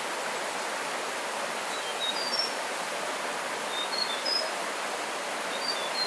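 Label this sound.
stream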